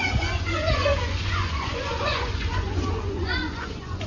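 Children shouting and chattering at play, several high voices overlapping, with a steady low hum underneath.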